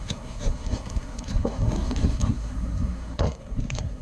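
Wind buffeting the microphone as a low rumble, with scattered clicks and taps of fish and knives being handled on a plastic fillet table. A sharp knock comes about three seconds in.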